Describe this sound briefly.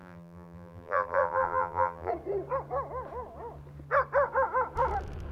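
A pack of feral stray dogs barking at a person they have surrounded.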